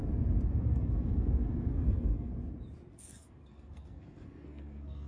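Car cabin road and engine noise while driving, a loud low rumble that cuts off about three seconds in. After a brief hiss, a quieter steady low hum follows.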